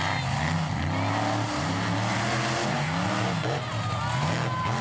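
Monster truck engines revving hard as two trucks race side by side on a dirt track. Their pitch swoops up and down again and again, and the engines overlap.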